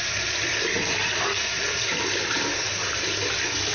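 Bathroom sink tap running steadily, water pouring into the basin.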